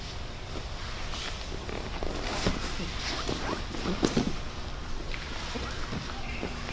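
Two grapplers rolling on foam mats: scattered soft thumps, scuffs and skin-on-mat rubs as bodies and bare feet shift and land. A low steady hum comes in near the end.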